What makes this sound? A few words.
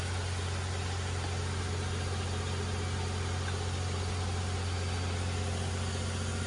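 boat engine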